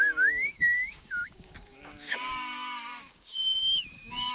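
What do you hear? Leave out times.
A flock of sheep bleating again and again, several calls overlapping.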